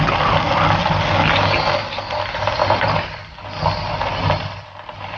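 Ration fried rice sizzling and crackling faintly in its open metal tin over a portable gas stove's flame. The sizzle comes in uneven spurts of small crackles.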